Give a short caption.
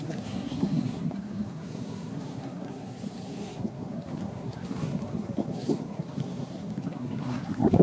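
Wind rumbling on the microphone over water lapping at the boat.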